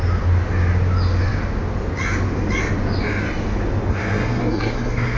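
Crows cawing, a run of short calls about two a second that grow stronger from about two seconds in, over a steady low hum.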